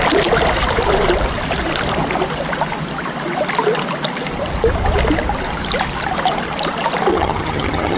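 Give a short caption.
Flooded spate river flowing and trickling steadily around a wading angler.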